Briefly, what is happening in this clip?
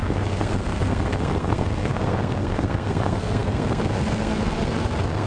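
Steady low hum and rumble of a small vehicle's motor, picked up by the camera riding on it as it drives through a shallow creek and onto grass.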